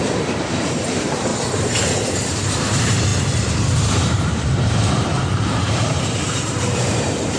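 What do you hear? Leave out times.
Norfolk Southern ES44DC locomotive's Nathan P5 five-chime horn sounding a short blast.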